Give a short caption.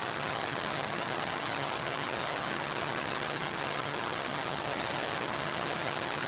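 Waterfall: the steady, even rush of water falling into a plunge pool.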